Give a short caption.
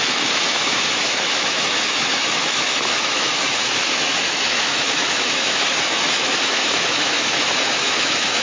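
Steady rush of flowing river water.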